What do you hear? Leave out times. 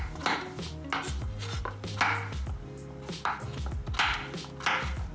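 Kitchen knife cutting peeled pumpkin into cubes on a wooden chopping board.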